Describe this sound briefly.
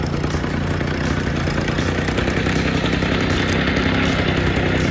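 Jacobsen Greens Mower 22 reel mower running at a steady engine speed while being pushed across grass, with a clattering from the machine; it grows somewhat louder as the mower comes closer.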